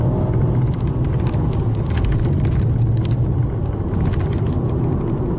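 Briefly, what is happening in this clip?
Steady low drone of a moving car, road and engine noise heard from inside the cabin, with a few light ticks.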